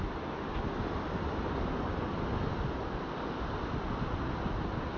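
Steady wind noise on the microphone, with sea surf washing in behind it.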